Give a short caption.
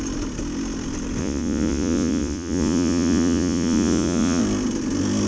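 Dirt bike engine running under the rider, revving up and down with the throttle over and over, its pitch climbing and dropping with each swell.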